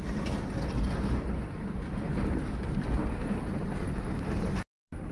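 Steady low rumble of a moving truck, heard from inside its cab: engine and road noise with loose rattling. It is broken near the end by a sudden gap of silence about a quarter second long.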